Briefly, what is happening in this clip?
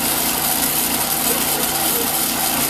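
MIG (wire-feed) welder arc crackling steadily as it lays weld on steel tubing.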